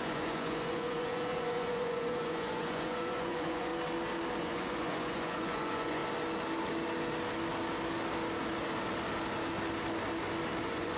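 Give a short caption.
Heavy machinery chopping maize: engines running steadily under load, with a steady whine that drifts a little in pitch.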